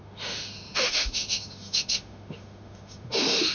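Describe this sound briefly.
A person laughing through tears: sniffles and a cluster of short breathy bursts of laughter.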